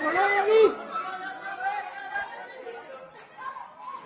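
People's voices, shouting and calling out, loud for about the first second and then dying down to fainter scattered calls.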